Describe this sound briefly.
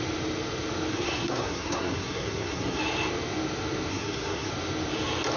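Quanser ball-and-beam rig running: a steel ball rolls back and forth along the metal beam with a steady rasp, over the whir of the geared servo motor tilting the beam.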